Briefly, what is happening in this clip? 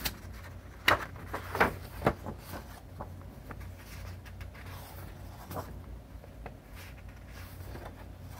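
Sketchbook pages turned by hand: soft, scattered paper rustles.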